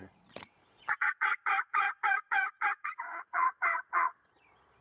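Turkey yelping: a run of about a dozen loud two-toned yelps, each breaking downward in pitch, nearly four a second for about three seconds.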